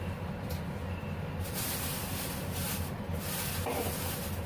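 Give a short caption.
Steady low kitchen hum with an empty wok heating on a gas hob.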